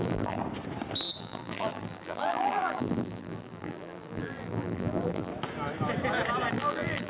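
Players' voices calling and shouting across an outdoor basketball court, with a short high referee's whistle about half a second in that stops play, and scattered sharp knocks.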